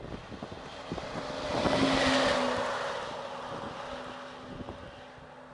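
Fire engine driving past: engine and tyre noise builds to a peak about one and a half seconds in as it passes, its engine tone dropping slightly, then fades as it drives away. Wind buffets the microphone.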